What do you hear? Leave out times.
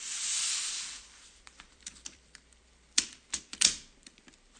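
Scattered light clicks and knocks of pencils and Lego parts being handled.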